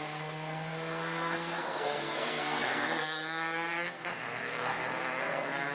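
Small two-stroke Tomos moped racing engines revving hard as several machines come up to and through a corner, their pitch rising and shifting with the throttle.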